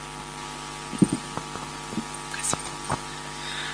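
Steady electrical mains hum, with a few faint scattered clicks and knocks, the loudest just over a second in.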